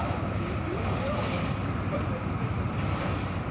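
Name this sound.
siren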